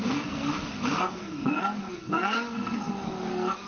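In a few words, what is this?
car engine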